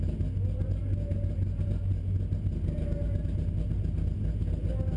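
Bilcross race car's engine idling steadily with a loud, low drone, heard from inside the stripped, roll-caged cabin while the car stands still.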